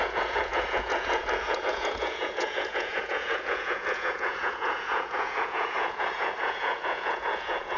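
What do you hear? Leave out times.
Digitally controlled, track-powered model South African Garratt steam locomotive running, its sound decoder giving a steady, regular steam chuff over the noise of the wheels on the rails.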